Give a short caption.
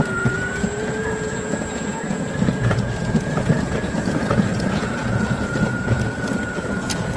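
Yuneec E-GO electric skateboard rolling over paving stones.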